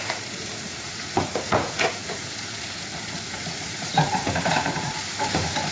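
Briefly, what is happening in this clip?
Sliced mushrooms sizzling steadily in butter and olive oil in a skillet, with scattered clicks and knocks of a utensil against the pan as they are stirred.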